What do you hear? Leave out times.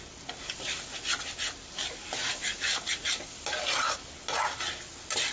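A spoon scraping and stirring a thick gram-flour and coconut paste as it fries in oil in a metal pot, in quick irregular strokes over a steady sizzle. The paste is being stirred constantly so that the gram flour does not stick to the bottom.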